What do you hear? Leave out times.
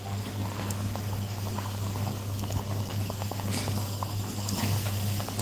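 Battered chicken popcorn pieces deep-frying in hot oil in an iron kadai, a steady bubbling sizzle.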